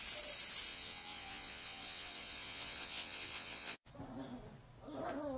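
A steady high hiss that stops abruptly about three and a half seconds in, followed by a few short, wavering mews from a kitten.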